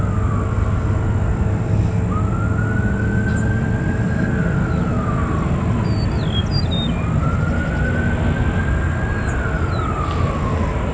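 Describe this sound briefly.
An emergency vehicle siren wailing in four slow rising-and-falling cycles.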